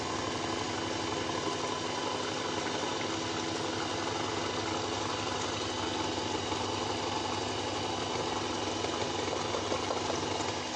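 Electric hand mixer running steadily, its beaters whisking cold-process soap batter of oils and lye solution in a bowl.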